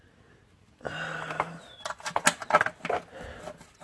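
Sharp clicks and knocks of hand tools and small metal parts being handled under a car. They begin about a second in, after a brief hush.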